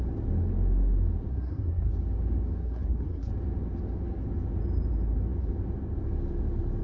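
Steady low rumble inside a moving car's cabin: engine and tyre noise as the car drives slowly.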